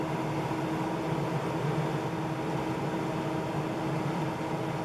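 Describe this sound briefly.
Gold 'N Hot Elite overhead bonnet hair dryer running: a steady rush of blown air with a constant motor hum and a few steady tones over it.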